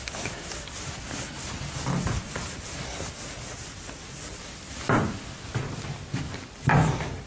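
Whiteboard eraser rubbed back and forth across a whiteboard, followed by two sharp knocks about four and a half and six and a half seconds in, the second the louder, as things are set down on the desk.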